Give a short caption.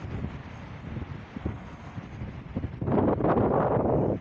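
Rough rumbling wind and handling noise on a phone's microphone while walking.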